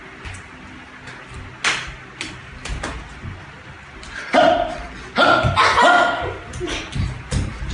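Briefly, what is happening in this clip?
A dog barking in short, separate barks.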